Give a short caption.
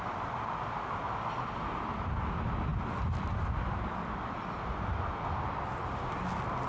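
Steady outdoor background noise, a continuous even hiss-like hum.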